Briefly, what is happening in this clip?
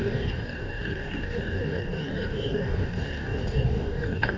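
A bicycle being ridden: a steady low rumble of tyres on the road.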